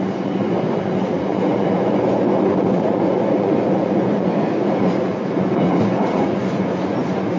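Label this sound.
electric train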